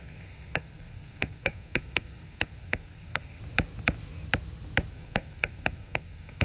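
Stylus tip tapping and clicking on a tablet's glass screen while handwriting, about twenty sharp irregular ticks as words are written.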